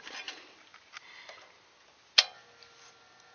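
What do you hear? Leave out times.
Clicks and rattles of hands handling a 1988 Pelonis Safe-T-Furnace 1500 W heater while feeling for its control.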